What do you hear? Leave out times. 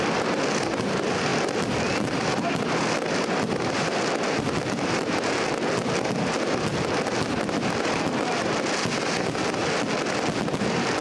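Aerial fireworks shells bursting in a dense barrage: many bangs and crackles running together with no pause, at an even loudness.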